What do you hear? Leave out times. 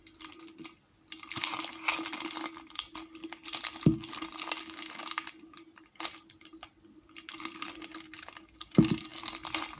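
Clear plastic packaging crinkling and rustling as hands open a packaged sabiki rig and slide its foam winding cards out, with a few sharp knocks along the way.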